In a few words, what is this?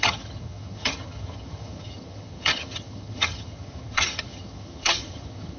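hoe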